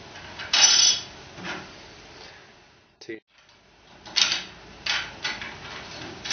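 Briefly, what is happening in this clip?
Small steel hardware (washers, bolts and nuts) clinking and clicking against the aluminium rails and brackets of a chainsaw mill frame as they are fitted by hand. There are irregular sharp clicks.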